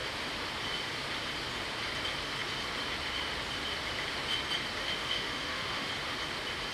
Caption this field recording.
In der Privatbrauerei Stauder. Der Klang der Flaschenabfüllungsanlage. Inside the private brewery Satuder. The sound of the bottling. Projekt - Stadtklang//: Hörorte - topographic field recordings and social ambiences